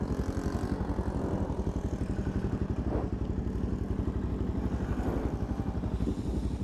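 Honda CBR300R's single-cylinder engine idling, a steady, fast, even pulse of exhaust beats.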